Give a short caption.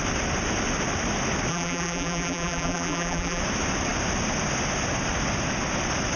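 Small waterfall cascading over rocks into rapids: a steady rush of falling and churning water.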